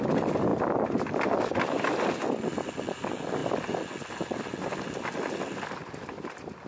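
Bicycle tyres crunching and crackling over a gravel path, with the bike rattling over small bumps and wind buffeting the microphone. It gets a little quieter near the end.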